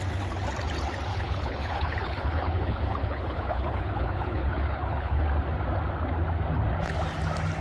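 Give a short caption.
Rushing, swirling water of a strong tidal current, with a steady low hum underneath.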